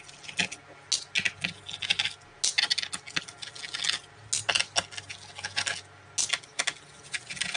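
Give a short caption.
Irregular small clicks, taps and rattles of a screwdriver turning screws out of a laptop's plastic bottom cover, with the loose screws being handled.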